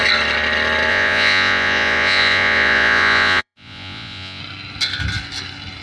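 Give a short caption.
Petrol brush cutter running steadily at cutting speed, with a few sharp clicks over the engine.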